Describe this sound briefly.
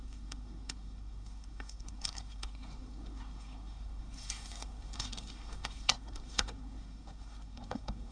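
Paper handled close up while being stuck down: light rustling and crinkling with scattered small clicks and a few louder crackles, over a steady low hum.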